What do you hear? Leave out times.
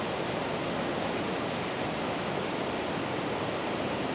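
Steady rushing of river water, with no distinct events.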